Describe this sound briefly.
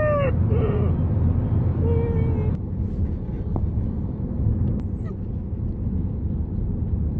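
Young Magyar Vizsla whining in the back of a car: one long whine falling slightly in pitch.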